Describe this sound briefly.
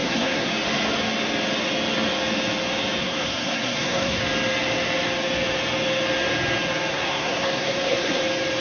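iRobot Roomba i3 robot vacuum running on a hardwood parquet floor: a steady motor hum and hiss from its suction and brushes.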